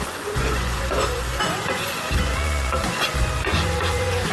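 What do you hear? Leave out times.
Diced bell peppers scraped off a wooden cutting board with a knife into a pan of shrimp frying, with a steady sizzle and a handful of sharp knocks and scrapes of the knife against the board and pan.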